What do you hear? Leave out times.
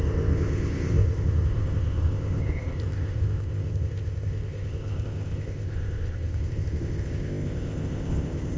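1981 Honda CB650's air-cooled inline-four engine pulling away and accelerating.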